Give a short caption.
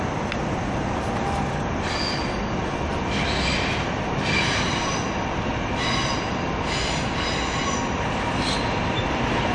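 A passenger train of green coaches rolling past on steel rails.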